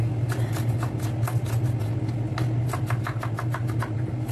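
Kitchen knife chopping garlic cloves on a wooden cutting board: scattered taps at first, then a quick run of taps about two and a half seconds in. A steady low hum runs underneath.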